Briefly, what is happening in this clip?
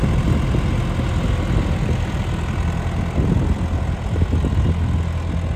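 John Deere 3010 tractor engine running steadily as the tractor is driven slowly about.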